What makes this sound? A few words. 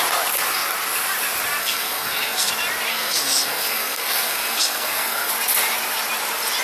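child whispering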